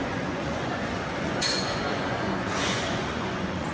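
Gym room noise with a sharp metallic clink of weights about one and a half seconds in, ringing briefly, and a fainter clink near three seconds.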